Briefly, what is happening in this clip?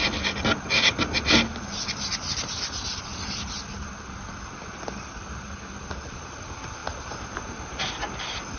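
Steady high-pitched insect trill.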